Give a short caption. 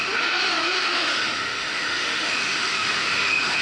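Many motorcycle engines running together as a column of bikes rides past, a dense steady engine din with revving.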